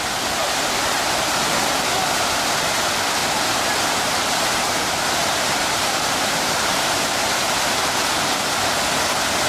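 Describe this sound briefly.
Steady rushing of white water tumbling over rocks in a fast stream's rapids.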